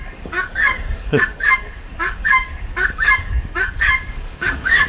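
Domestic geese honking over and over, short harsh honks about two or three a second.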